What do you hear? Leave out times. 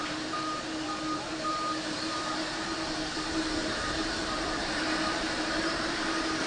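Jet engine noise of a Boeing 777-200ER coming in to land and rolling out on the runway: a steady rushing sound with a low hum, growing slowly louder.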